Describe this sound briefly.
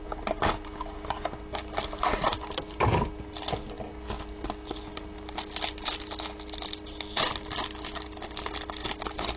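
A trading-card mini box being opened by hand: cardboard snapping and a shiny plastic wrapper crinkling and tearing as the stack of cards is pulled out.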